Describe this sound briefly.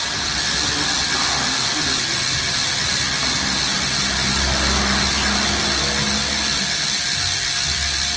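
PowerTap G3 rear hub's freehub ratchet buzzing as the Envy carbon rear wheel spins freely, a continuous fast clicking.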